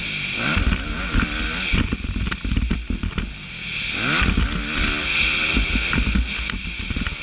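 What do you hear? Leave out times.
Motocross bike engine heard close up from an onboard camera at race pace, revving up and down continuously through gear changes. The throttle is chopped briefly a few times.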